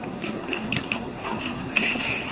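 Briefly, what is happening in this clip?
Close-up eating sounds of a person biting and chewing black bean noodles, with many irregular wet mouth clicks and smacks.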